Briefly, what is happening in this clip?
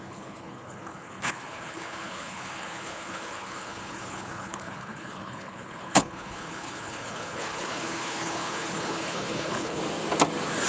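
1997 Mercury Grand Marquis 4.6-litre V8 idling steadily, broken by a few sharp clicks and clunks.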